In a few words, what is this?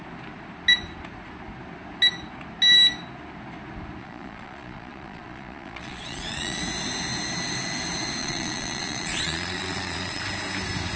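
RC helicopter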